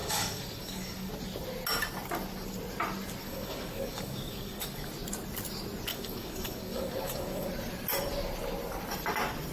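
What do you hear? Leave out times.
Scattered clinks and knocks of a spoon and glass tumblers against a glass-topped dining table.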